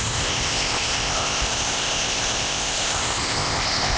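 Chicken frying in hot oil, a steady sizzle.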